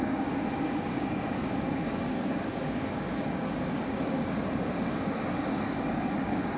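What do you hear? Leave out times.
Steady roar of jet aircraft and ground equipment running on an airport apron, with a constant high thin whine over a low hum.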